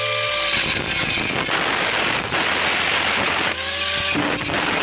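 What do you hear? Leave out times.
Angle grinder with a thin cutoff disc cutting through round steel tubing, a harsh grinding noise over the motor's whine.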